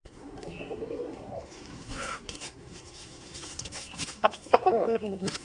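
Aseel chickens clucking and calling as a rooster mounts a hen held down by hand. Near the end come two sharp slaps, then a squawk that falls in pitch.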